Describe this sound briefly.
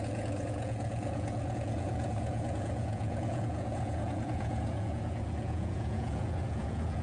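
A custom early-1950s Chevrolet pickup's exposed hot-rod engine idling steadily with a low, even rumble.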